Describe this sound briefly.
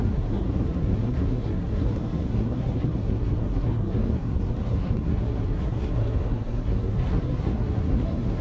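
Steady wind rush on the microphone of a motorcycle riding at road speed, with a faint steady whine underneath.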